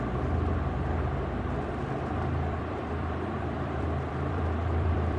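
Steady low rumble of a gas stove burner on high flame under a pan of sugar syrup.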